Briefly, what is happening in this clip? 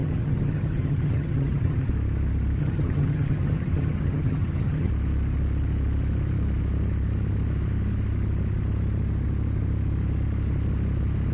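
Loud, steady drone of the Zlin Z 42 light aircraft's piston engine and propeller at constant power in flight, heard from inside the cockpit, deep and even with no changes.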